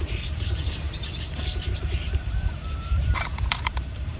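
Steel knife blade working against a freshwater pearl mussel's shell, with a cluster of sharp clicks a little over three seconds in, over a steady low rumble.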